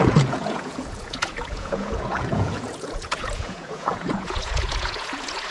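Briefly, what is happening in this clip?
Canoe paddles dipping and pulling through calm water, with splashing and dripping between strokes and a few low thumps.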